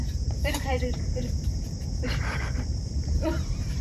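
Crickets chirring steadily in the night, with faint voices now and then.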